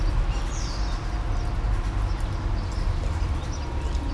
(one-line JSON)
{"title": "all the mornings of the ... - may 11 2013 sat", "date": "2013-05-11 06:55:00", "latitude": "46.56", "longitude": "15.65", "altitude": "285", "timezone": "Europe/Ljubljana"}